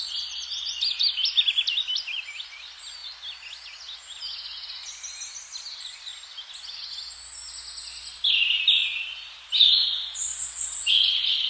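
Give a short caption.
A small songbird singing, high-pitched chirping and fast trilled phrases that come and go with short pauses.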